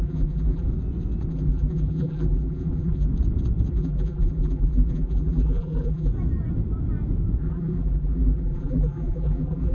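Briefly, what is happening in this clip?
Steady low cabin rumble of a Ryanair Boeing 737-800 descending on approach with flaps extended, the engine and airflow noise heard from a window seat over the wing.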